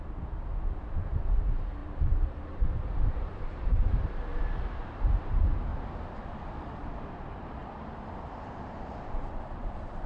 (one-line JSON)
{"title": "E Dale St, Colorado Springs, CO, USA - CCInnFrontEnterance28April2018", "date": "2018-04-26 14:55:00", "description": "Recorded at CC Inn Front Entrance at 2:55pm. Facing east. Recorded with a dead cat cover on a Zoom H1 recorder. Cars, footsteps, an airplane, and distant construction are all part of the soundscape.", "latitude": "38.85", "longitude": "-104.82", "altitude": "1843", "timezone": "America/Denver"}